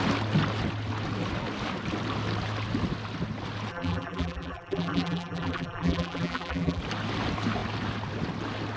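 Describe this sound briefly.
Water rushing and splashing along the hull of a plywood Goat Island Skiff sailing dinghy under sail in a good breeze.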